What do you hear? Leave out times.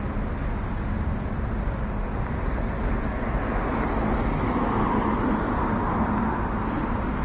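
City street traffic.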